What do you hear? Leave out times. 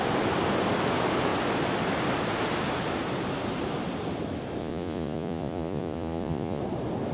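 Steady rushing of ocean surf with some wind, swelling and easing slightly.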